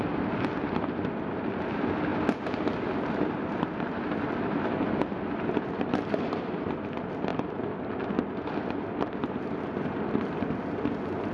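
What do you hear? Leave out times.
Massed fireworks and firecrackers going off all over the city at Chinese New Year: a dense, unbroken crackle of countless overlapping bangs, with sharper single pops standing out throughout.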